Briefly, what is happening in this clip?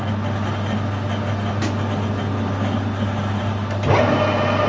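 Metal lathe running while machining 303 stainless steel bar, a steady mechanical hum with gear whine.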